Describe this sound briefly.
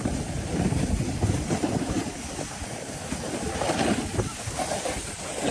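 A sled sliding fast down a packed-snow track.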